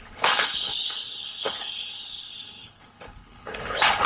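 A steady hiss that starts about half a second in, fades and stops after about two and a half seconds, during pretend fire-fighting with a toy fire truck. A few short plastic knocks come near the end.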